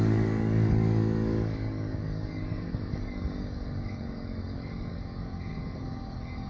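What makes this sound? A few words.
train horn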